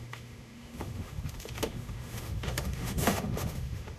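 Cardboard packaging rustling and scraping as a chainsaw is lifted out of its box, with scattered clicks and a louder knock about three seconds in.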